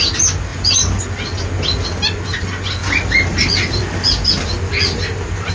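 Several pet finches chirping, many short high calls overlapping at an uneven pace, over a low steady hum.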